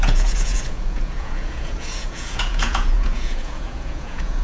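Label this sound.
stylus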